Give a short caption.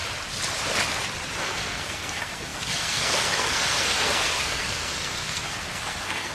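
Wind blowing across the microphone over the wash and slap of choppy harbour water.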